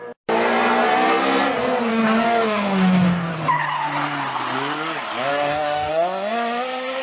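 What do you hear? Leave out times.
Renault Clio R3 rally cars' naturally aspirated 2.0-litre four-cylinder engines at full stage pace, revs climbing and dropping through gear changes as the cars brake and accelerate through corners.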